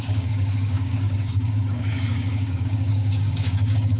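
A steady low mechanical hum, like a motor or fan running.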